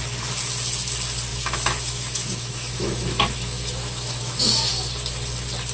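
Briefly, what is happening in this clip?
Baby spinach sizzling in a hot skillet as it is tossed with tongs and a chopstick.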